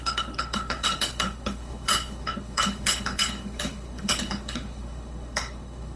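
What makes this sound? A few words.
whisk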